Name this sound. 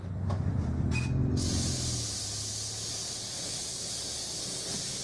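steam locomotive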